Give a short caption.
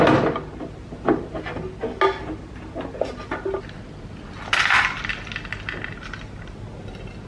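Sharp clicks and knocks from a bread maker and its nut dispenser being handled.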